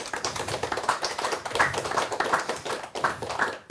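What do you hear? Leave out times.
Small audience applauding.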